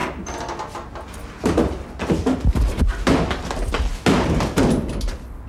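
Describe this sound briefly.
A wooden door being kicked in: a series of heavy thuds and bangs against it.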